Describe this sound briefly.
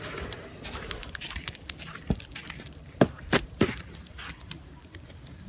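Footsteps in snow on a partly cleared walkway.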